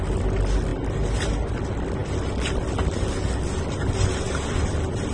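Eating sounds: chewing, with a few brief crackles from a disposable plastic glove handling food in a styrofoam box, over a steady low hum.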